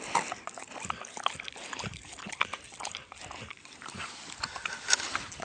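Small dog nosing at a crack in frozen pond ice close to the microphone: sniffing and licking, with scattered small clicks and scrapes.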